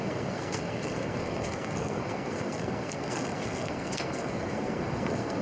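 Steady wind rumble, with scattered light crunches and ticks as a fox steps about in wet snow and noses at a toy; one sharper click about four seconds in.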